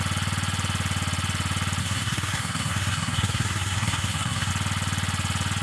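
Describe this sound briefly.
Minsk X250's air-cooled single-cylinder engine idling steadily. At nearly 700 km of break-in it runs smoother and freer, with a nicer sound.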